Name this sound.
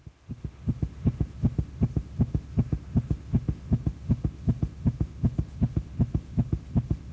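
film soundtrack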